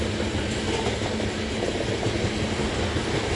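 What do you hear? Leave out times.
Loaded coal train's gondola cars rolling past at close range: a continuous rumble and clatter of steel wheels on the rails.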